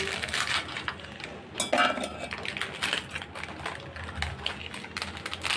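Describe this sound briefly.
Biscuits being dropped into a stainless-steel mixer-grinder jar: many small clicks and clinks against the steel.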